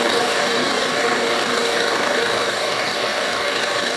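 Harbor Freight drill press running steadily, a 2 1/8-inch Forstner bit boring into a block of wood: an even motor hum under the cutting noise of the bit.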